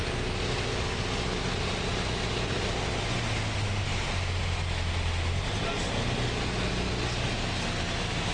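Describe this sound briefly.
Piper PA-28's piston engine and propeller droning inside the cabin, over a steady hiss of airflow.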